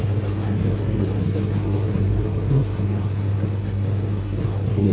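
Steady low hum of room background noise, with a faint murmur of onlookers.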